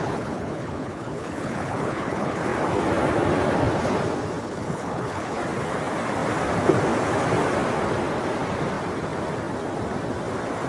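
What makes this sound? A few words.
wind and water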